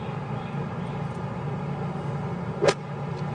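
A golf iron hitting the ball out of thick rough: one sharp strike of the club about three seconds in, over a steady low background noise.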